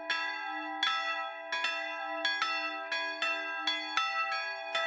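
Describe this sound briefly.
Two 1913 bronze bells by Schilling & Söhne of Apolda, tuned to e'' and g-sharp'', swinging and ringing together.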